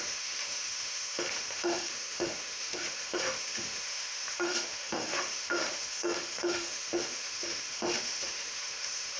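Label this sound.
frying pan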